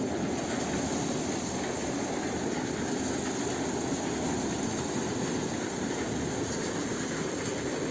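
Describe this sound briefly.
Farm machinery running steadily during a maize harvest.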